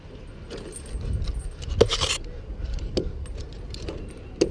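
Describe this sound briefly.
Lineman's metal climbing and rigging hardware (chains, snaps and hooks) clinking and jangling in irregular sharp clicks and knocks as he works on the wooden pole.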